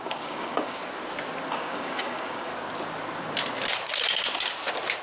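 Ratchet wrench with a hex bit clicking as a camshaft housing bolt is backed out: a single click about half a second in, then a quick run of sharp clicks near the end.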